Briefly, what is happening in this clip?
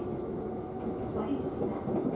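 Kōnan Railway Kōnan Line electric train running, heard from inside the passenger car: a steady rumble of wheels on the rails.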